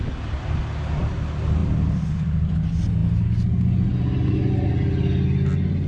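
A road vehicle's engine running with a low, steady hum that sets in about a second in, heard from inside a pickup's cab.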